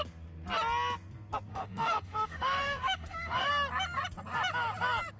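Canada geese honking: a quick run of repeated honks that thickens from about half a second in and stops about five seconds in.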